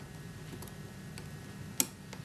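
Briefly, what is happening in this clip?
Scattered small clicks and taps of metal tweezers against a phone's internal parts as a tiny screw is worked out.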